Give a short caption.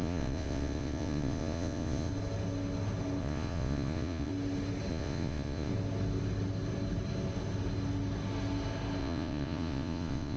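Airbus A330's twin jet engines running at low taxi power as the airliner taxis past and turns away: a steady whine over a low hum.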